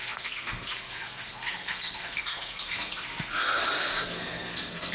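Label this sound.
dripping water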